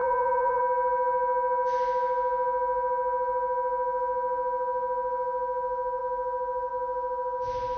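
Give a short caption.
Seven-metal singing bowl ringing: a sustained hum with several overtones that slowly fades with a gentle wavering, the highest overtone dying away first.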